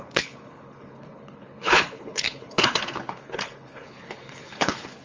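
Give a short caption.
A cardboard trading-card box being handled and opened by hand: about eight separate sharp snaps, scrapes and rustles.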